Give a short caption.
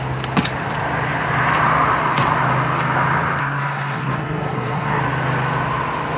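Cardboard shipping box being opened by hand: flaps and tape rustling and tearing, with a few sharp snaps and clicks, over a steady low hum.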